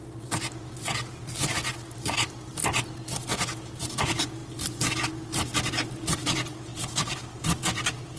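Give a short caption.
Knife chopping on a bamboo cutting board, cutting tomato and kale.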